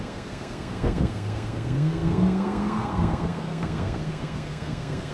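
Wind buffeting the microphone, with a motor vehicle's engine note coming in about a second in, climbing in pitch, then easing back a little to a steady note.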